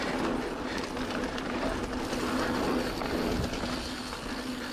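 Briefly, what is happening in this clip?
Canyon Spectral mountain bike ridden fast down a packed-dirt trail: tyre noise on dirt and wind on the microphone, swelling and easing with speed, with a steady low hum.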